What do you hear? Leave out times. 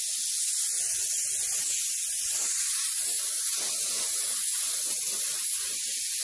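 Gravity-feed paint spray gun spraying a coat of paint, run at low air pressure.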